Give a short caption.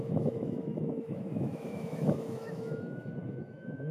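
Wind buffeting the microphone.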